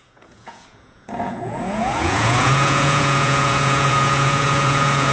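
Atlas 40-volt brushless cordless leaf blower switched on about a second in, its fan spinning up in a rising whine, then running steadily at full speed with a rush of air. A few faint clicks come just before it starts.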